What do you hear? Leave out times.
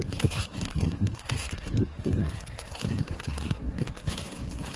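Plastic packaging crinkling and rustling as hands pull a jersey out of a clear polybag and handle a plastic mailer envelope, with irregular crackles and dull low thumps throughout.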